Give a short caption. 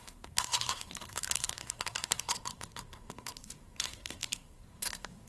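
Small powder sachets crinkling and tearing as they are opened one after another: many short crackles and rustles, some sharper than others.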